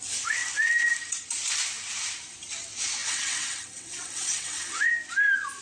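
Indian ringneck parakeet whistling: a short clear rising-then-held whistle about half a second in, and another whistled phrase near the end that rises, holds and then drops in pitch. A couple of sharp clicks come between them.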